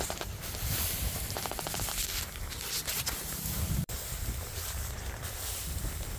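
Wind buffeting the microphone outdoors, with footsteps through long grass and the rustle and rattle of a roll of chicken wire being carried and handled. A run of light ticks comes about one and a half seconds in, and the sound drops out briefly about three and a half seconds in.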